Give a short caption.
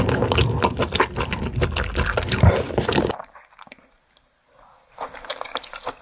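Close-miked eating of raw crab: wet chewing and slurping as the meat is pulled from the legs into the mouth, with many sharp clicks.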